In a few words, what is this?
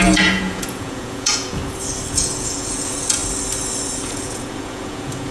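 room tone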